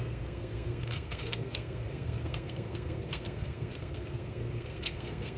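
Layers of a 7x7 Rubik's cube being turned by hand: faint, uneven plastic clicks and snaps as the slices move.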